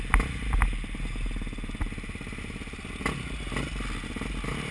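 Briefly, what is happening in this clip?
Motocross bike engine running at low speed, with frequent sharp clicks and rattles.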